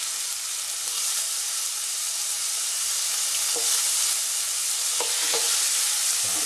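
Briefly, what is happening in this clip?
Tomato pieces frying with onions and garlic in hot oil, sizzling steadily, as the pan is stirred with scattered scrapes and knocks of the utensil.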